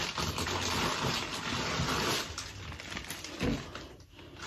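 Rummaging and handling noises, rustling with small clicks, as a small bag is fetched, then a single knock about three and a half seconds in.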